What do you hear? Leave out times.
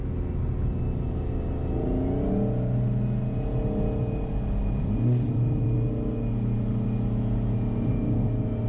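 Cabin drone of a Hyundai Veloster N's turbocharged 2.0-litre four-cylinder under way.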